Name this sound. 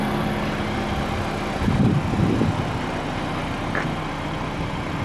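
car door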